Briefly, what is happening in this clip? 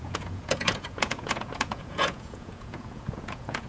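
Irregular clicks and light knocks of fingers pressing on and handling the plastic and metal parts inside a desktop computer case, checking that the cards are seated.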